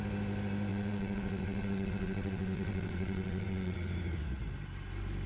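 BMW motorcycle engine running steadily, its note shifting lower with a brief dip about three and a half to four and a half seconds in.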